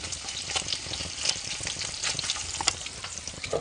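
Pork pieces and garlic sizzling and crackling in hot oil in a pan, stirred with a wooden spatula. Just before the end a glass lid is set on the pan with a short ring, and the sizzle turns quieter and duller under it.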